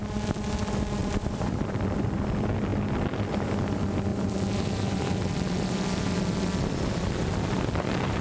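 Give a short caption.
DJI Phantom 2 Vision+ quadcopter's motors and propellers humming steadily, with wind noise on the microphone.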